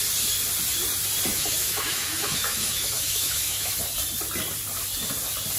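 Large white pigs feeding at a wet trough, with irregular wet chomping and slurping over a steady hiss.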